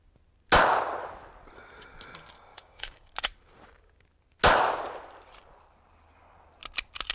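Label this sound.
pistol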